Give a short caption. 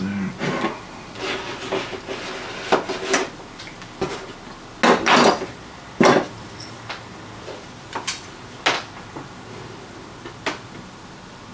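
Metal hand tools, pliers and shears, being handled and set down on a cutting mat: scattered clicks and clatters.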